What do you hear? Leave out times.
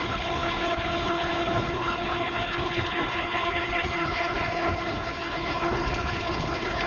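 AquaCraft MiniMono RC boat's electric motor running at a steady high-pitched whine, heard close up from the cowling, with water rushing and splashing against the hull.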